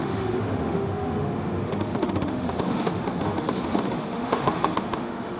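Moving bus heard from inside the cabin: a steady engine and road drone, with a run of quick, irregular rattling clicks from about two seconds in until about five seconds.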